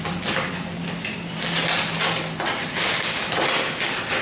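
Paper banknotes rustling and a clear plastic zipper pouch crinkling as cash is handled and slipped into a binder: a run of short, irregular rustles and scrapes, busier from about one and a half seconds in.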